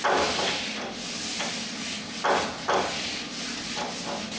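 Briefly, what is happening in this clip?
Handheld eraser wiping marker off a whiteboard, a steady rubbing scrape, broken by a few sharp knocks.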